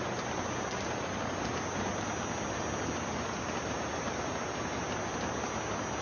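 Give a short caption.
Steady heavy rain falling, with a dense even hiss and scattered drop ticks.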